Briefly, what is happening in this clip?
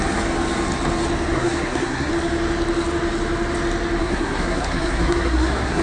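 Steady road traffic noise with a constant hum throughout.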